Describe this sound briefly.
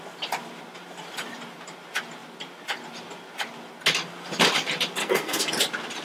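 FPi4700 folder inserter running, feeding and collating sheets.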